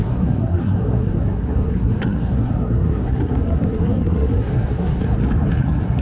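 Steady low outdoor rumble of open-air background noise, with a faint steady hum for a few seconds midway.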